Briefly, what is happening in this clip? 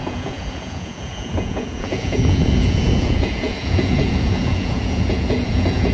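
A train passing through the station.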